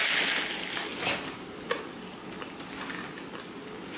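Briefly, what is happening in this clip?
A person biting into a sub sandwich and chewing it.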